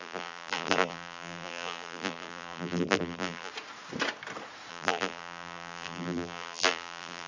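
Sharp plastic clicks and knocks with softer rubbing as a Volvo 940 headlight assembly is handled and unclipped by hand, about half a dozen separate clicks spread over several seconds.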